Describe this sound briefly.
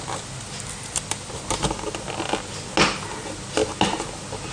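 Cardboard packaging being handled and opened: faint scraping and rustling of the box sleeve.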